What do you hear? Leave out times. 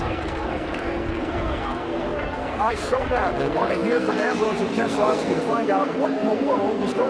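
NASCAR Cup stock cars' V8 engines running on track, their pitch rising and falling through gear changes and passes.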